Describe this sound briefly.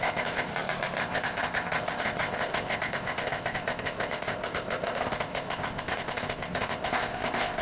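700cc two-stroke Zabel-engined dirt bike running, first at a fast even idle with some revving.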